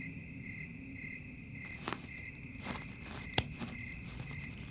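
Crickets chirping steadily, about two chirps a second, with a few faint clicks around the middle.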